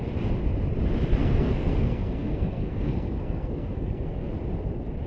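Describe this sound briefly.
Wind from the flight's airspeed rushing over a handheld camera's microphone during a tandem paraglider flight: a loud, steady rush strongest in the low end.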